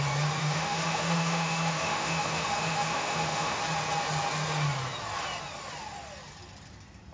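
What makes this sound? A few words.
wood chipper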